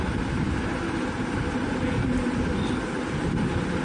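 Steady low hum and hiss of room noise, with a few faint light clicks of small glass beads being picked from a plastic lid.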